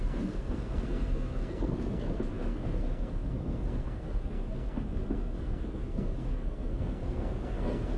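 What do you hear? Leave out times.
Walt Disney World Railroad's narrow-gauge steam train running along the track, heard from on board: a steady rumble of the wheels on the rails.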